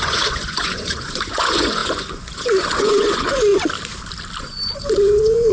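A yellow Labrador puppy whining in short, wavering notes, the longest near the end, over light splashing of water.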